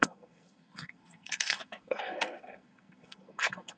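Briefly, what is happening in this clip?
Plastic interior door trim piece being pried up and off a Ford Mustang door: a run of irregular sharp clicks, snaps and crunching creaks of plastic and its retaining clips.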